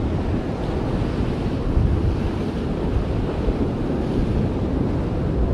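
Ocean surf washing and breaking over jetty rocks, steady throughout, with wind buffeting the microphone.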